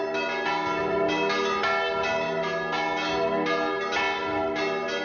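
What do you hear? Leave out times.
Bronze church bells cast by the Pasqualini foundry in 1939 ringing close up, with frequent overlapping strokes over a continuous hum of their ringing tones.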